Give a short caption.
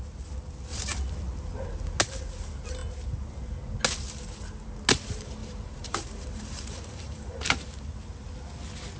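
Wood being chopped by hand with a blade.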